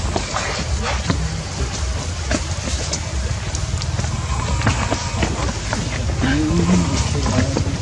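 Outdoor ambience: a steady low rumble with scattered light clicks, and a brief, faint voice-like gliding sound near the end.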